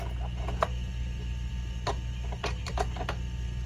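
A wrench clicking against brass air fittings as a ball valve is tightened onto an air compressor's regulator: a few scattered metallic clicks, with a quick run of them about two and a half seconds in, over a low steady hum.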